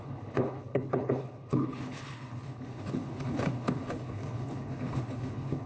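Glass cup scraping and scooping into thick, soft freezer frost, with a run of sharp crunching knocks between a half and two seconds in and lighter crunches a little later, over a steady low hum.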